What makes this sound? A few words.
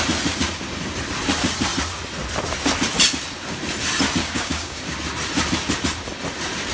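freight train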